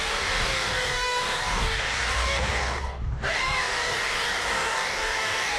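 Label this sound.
chainsaw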